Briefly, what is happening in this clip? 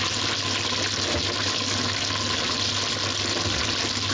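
Chicken stew simmering in a steel pot on an induction cooktop: a steady sizzling, bubbling hiss with fine crackles, over a low steady hum.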